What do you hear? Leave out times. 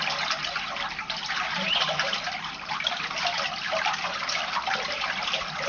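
Steady trickling and gurgling of water draining out of a beaver pond into an unclogged culvert, with a few brief louder blips standing out from the flow.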